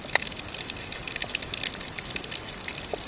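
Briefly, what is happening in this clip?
Underwater reef ambience: a faint steady hiss with scattered, irregular sharp clicks and crackles.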